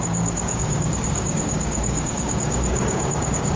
Night outdoor city with crickets Noche en exterior en la ciudad con grillos
Outdoor ambience with crickets by the night
ambiente, city, ciudad, crickets, exterior, grillos, Night, noche, outdoor